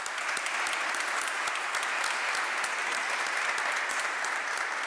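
A church congregation applauding: many people clapping their hands together, a steady, dense patter of claps.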